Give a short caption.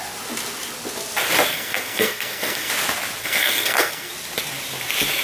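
Rustling and handling noise of people moving about with a handheld camera in a small room.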